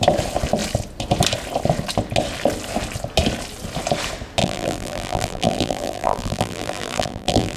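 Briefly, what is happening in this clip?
Raw minced meat with chopped onion and spices being squeezed and kneaded by hand: irregular wet squelching and squishing.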